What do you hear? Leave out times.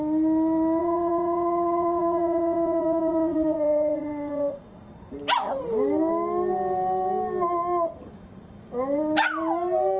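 Two dogs howling: long drawn-out howls that rise, hold and sag in pitch, with short breaths between them.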